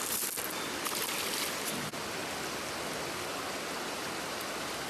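Fast river current running in a steady rush of water, with a couple of brief rustles near the start.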